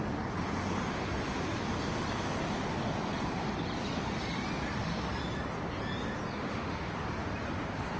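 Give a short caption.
Steady street traffic noise, an even hiss of passing vehicles.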